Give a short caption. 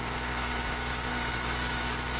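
Small gas engine of a Country Line 32-ton hydraulic log splitter running steadily.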